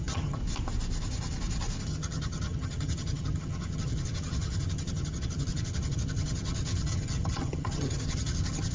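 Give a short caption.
A drawing tool scratching back and forth on paper as a picture is colored in, in stretches of strokes broken by short pauses, over a steady low hum.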